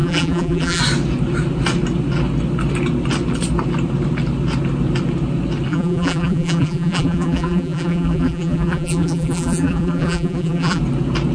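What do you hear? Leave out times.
Close-up chewing of a mouthful of raw salad: lettuce, cucumber, tomato and banana pepper. It sounds as irregular wet crunches and crackles over a steady low hum.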